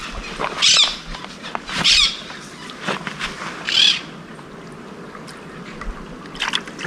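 A bird calling over and over: short, high, arched calls about a second apart, four of them, then a pause and a couple of fainter calls near the end.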